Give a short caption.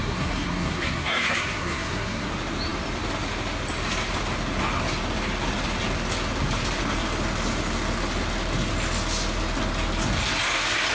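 Garbage truck engine running steadily. It is broken by several short noisy bursts.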